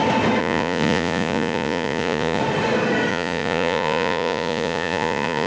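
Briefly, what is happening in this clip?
Double-stack intermodal freight cars rolling past at speed: a steady, loud rumble and clatter of steel wheels on rail, with a wavering, high squeal from the wheels running through it.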